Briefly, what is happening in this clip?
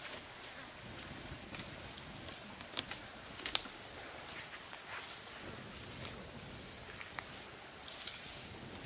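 Insects calling.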